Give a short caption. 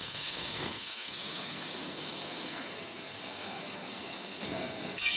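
CNC plasma cutting torch cutting steel plate.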